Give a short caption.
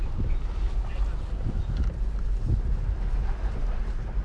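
2009 Ford Crown Victoria Police Interceptor driving slowly, heard from inside the cabin: a steady low rumble of the engine and road.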